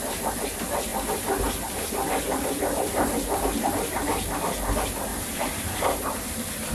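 Penne in tomato sauce sizzling and spattering in a frying pan over a high gas flame, the sauce reducing, with the steady hiss of the burner underneath. A wooden spatula stirs through it.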